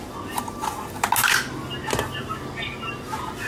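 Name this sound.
clicks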